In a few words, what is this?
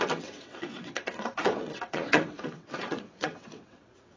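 wooden block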